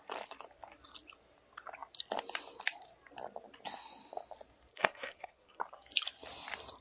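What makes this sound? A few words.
chewing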